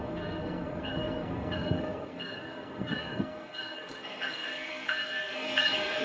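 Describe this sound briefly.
NJ Transit ALP-46 electric locomotive arriving with its train.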